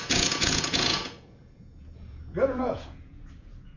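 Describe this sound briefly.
Pneumatic impact wrench hammering a push mower's blade bolt tight: a short burst.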